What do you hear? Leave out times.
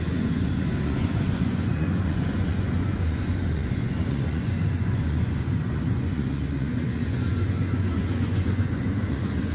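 Union Pacific double-stack intermodal container cars rolling past at close range: a steady, heavy rumble of steel wheels on rail.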